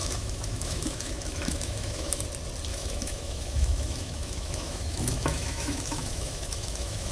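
Onions, potatoes and tomato sizzling steadily in an earthenware pot on a gas stove, with a few soft clicks as peeled field beans are tipped in off a plate.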